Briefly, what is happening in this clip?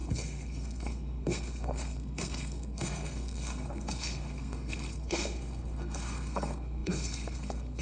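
Wooden spatula tossing couscous salad in a bowl: soft, irregular scraping and rustling strokes with a few sharper knocks against the bowl, over a steady low hum.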